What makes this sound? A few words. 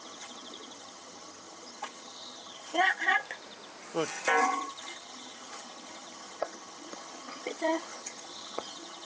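metal clang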